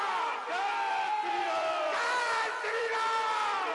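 Loud sampled crowd war cry used as a DJ remix effect: many voices shouting together in overlapping cries that slide down in pitch, a new one about every second.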